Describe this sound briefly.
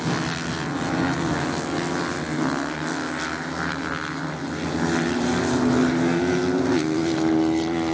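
Several off-road motorcycles racing together, their engines revving up and down with rising and falling pitch as they accelerate and back off.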